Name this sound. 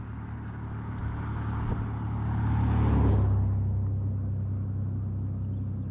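car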